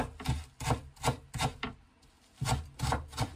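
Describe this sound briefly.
Raw eggs being beaten with a wooden spoon in a glass bowl.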